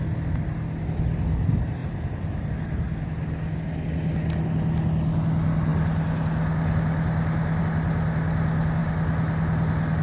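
Aerial ladder fire truck's diesel engine idling: a steady low hum that grows louder about halfway through.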